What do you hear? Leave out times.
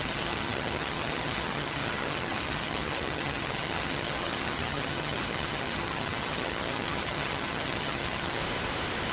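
Steady, unchanging hiss like static, with faint constant whistle tones in it.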